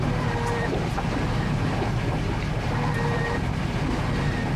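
Boat engine running steadily, a low hum under wind and water noise, with a few faint brief squeaks.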